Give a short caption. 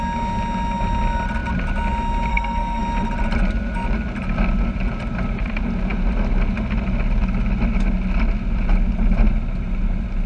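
Engine and propeller of a light single-engine airplane droning steadily, heard from inside the cabin.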